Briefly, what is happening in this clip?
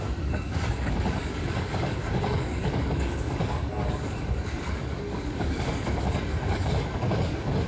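Freight train tank cars rolling past at low speed, their wheels rumbling on the rails as the train gets under way again after a stop. The rumble grows gradually louder as the train picks up speed.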